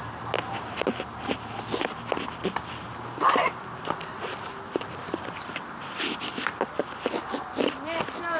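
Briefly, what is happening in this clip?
Handling noise from a handheld camera: irregular sharp clicks and knocks scattered throughout, with faint talking in the background.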